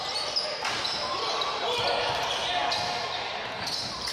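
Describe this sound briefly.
Basketball game in an echoing gym: indistinct shouting and chatter from players and spectators, with a ball bouncing on the hardwood floor.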